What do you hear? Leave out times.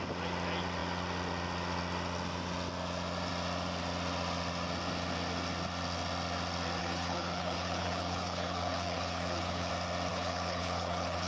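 Diesel tractor engine running steadily.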